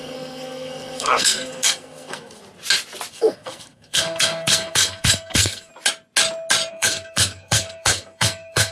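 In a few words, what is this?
hammer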